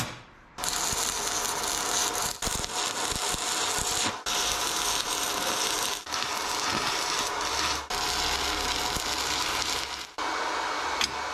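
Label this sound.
metal parts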